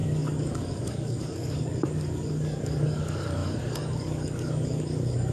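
Insects chirping steadily in a fast, even pulsing rhythm, with one sharp crack about one and a half seconds in.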